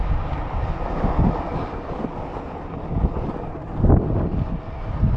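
Wind on the microphone and the fat tyres of a Bikonit MD 750 e-bike rolling over a dirt trail while it is ridden, with a thump from a bump about three and a half seconds in.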